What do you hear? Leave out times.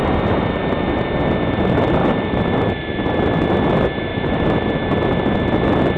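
Electric motor of a foam HobbyKing Fox RC glider whining steadily with a high, even pitch, heard from a camera on the model, with heavy wind noise on the microphone.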